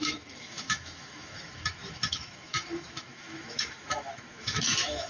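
Popcorn kernels popping in a covered steel pot with a glass lid: scattered sharp pops, roughly two a second at irregular intervals, the loudest about four seconds in.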